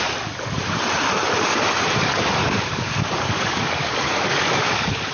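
Small waves washing in and out on a sandy shore, a steady hiss of surf, with wind buffeting the microphone in low rumbles.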